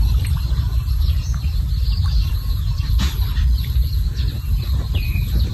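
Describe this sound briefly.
Rural outdoor ambience.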